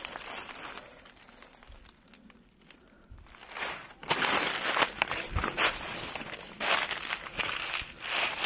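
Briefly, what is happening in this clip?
Dry fallen leaves and twigs crunching and crackling underfoot, with branches rustling against the body, in irregular bursts of steps through forest undergrowth.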